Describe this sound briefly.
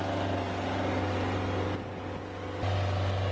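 Bobcat S175 skid-steer loader's diesel engine running steadily with a low, even hum as the machine drives and works its bucket.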